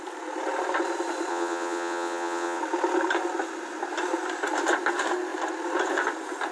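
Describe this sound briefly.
JCB 3DX backhoe loader's diesel engine running steadily while the backhoe arm digs soil, with sharp irregular knocks and clatter from the bucket and boom.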